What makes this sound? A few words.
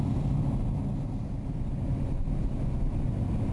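car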